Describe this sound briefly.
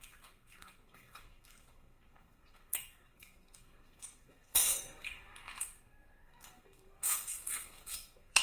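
Close-up eating sounds of snails cooked in coconut milk: the meat is sucked out of the shells with short, sharp slurps, amid chewing and small wet mouth clicks.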